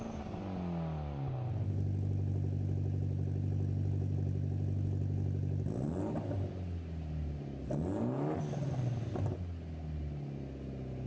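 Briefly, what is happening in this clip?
Mitsubishi Lancer Evolution X's turbocharged 2.0-litre 4B11 inline-four exhaust idling steadily just after starting.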